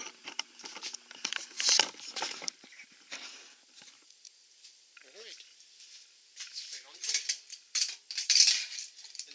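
Stainless steel lid of a 5-gallon Cornelius soda keg clinking and scraping against the keg's rim as it is handled and seated in the opening, in two spells of sharp metal clicks: one at the start and another from about six and a half seconds in.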